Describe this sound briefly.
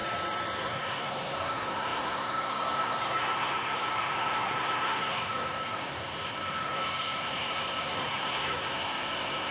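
Hand-held hair dryer blowing steadily, a high whine running through its rush of air.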